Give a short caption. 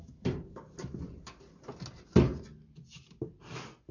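Subwoofers being handled by hand: irregular rubbing and knocking against speaker frames and cones.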